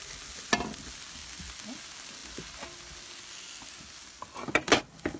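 Dried mloukhiyeh (jute mallow) leaves sizzling as they fry in a pot, with a steady hiss while they are stirred with a wooden spoon. One sharp knock comes about a second in, and a few quick clatters of the spoon against the pot come near the end.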